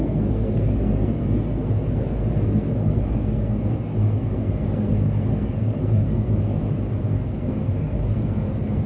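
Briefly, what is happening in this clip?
Steady cabin drone of a Dash 8-300's twin turboprop engines and propellers, a hum of several low steady tones over a rumble, as the aircraft rolls along the runway after touchdown.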